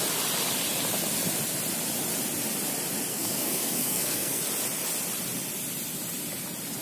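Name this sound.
ocean waves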